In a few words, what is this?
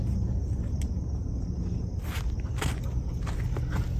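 footsteps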